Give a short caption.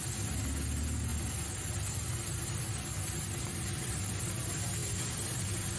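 Steady low rumble of street traffic with an idling vehicle engine, under a constant high hiss.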